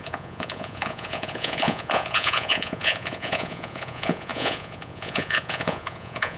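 Small flat-blade screwdriver scraping and clicking against the hard plastic housing of a spotlight as it pries under a plastic trim panel: irregular ticks and taps, loudest about two seconds in.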